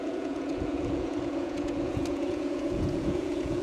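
Large-scale model freight cars rolling past on garden railway track with a few faint clicks over the rail joints, under a steady engine-like drone. Wind buffets the microphone in low rumbles, stronger near the end.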